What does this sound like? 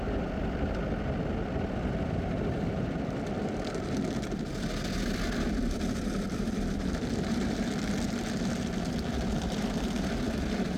Soundscapes > Other
📍Car Wash 🔊 Soundscape 🌍 Romania
A unique recording of Car Wash Soundscape - Inside the car, somewhere in Romania 🗓️ Date: 13.07.2025 🎙️ Details: A dense sound recording taken during the automatic car wash process.
noise, ambiance, field-recording, ambient, wash, soundscape, car, car-wash, ambience